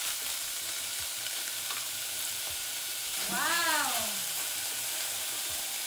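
Chopped onion sizzling in hot olive oil in a stainless steel saucepan, stirred with a wooden spoon, with a steady hiss and light spoon clicks. It is frying harder than the gentle sweating intended. About three and a half seconds in comes a short wordless voice sound that rises and falls in pitch.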